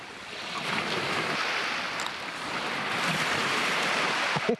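Lake Superior waves washing onto the shore, a steady rushing noise that swells slightly about a second in and cuts off suddenly near the end.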